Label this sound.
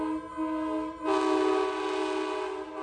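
train horn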